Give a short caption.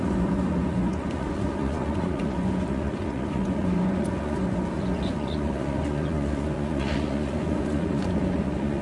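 Steady mechanical hum with a constant low tone.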